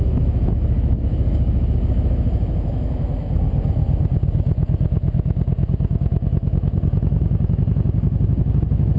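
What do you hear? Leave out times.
Kawasaki Vulcan Voyager VN1700's V-twin engine running steadily at road speed, heard from a camera on the bike with wind and road noise.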